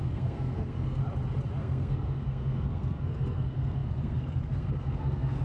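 Dodge Charger Scat Pack 392's 6.4-litre HEMI V8 idling, a steady low rumble with no revs.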